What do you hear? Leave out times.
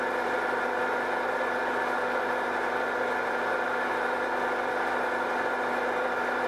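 Zanussi ZWF 1621 W front-loading washing machine spinning at high speed, a loud steady drone with several whining tones from its badly worn drum bearings.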